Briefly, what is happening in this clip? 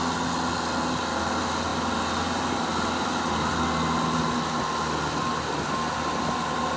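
Kubota M6240SUH tractor's diesel engine running under load as it works a flooded paddy.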